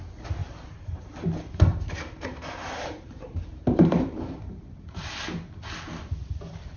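A cardboard gift box handled on a wooden tabletop: the inner tray slides out of its sleeve with rubbing and scraping, and the lid is lifted off, with two knocks as box parts are set down, about one and a half and about four seconds in.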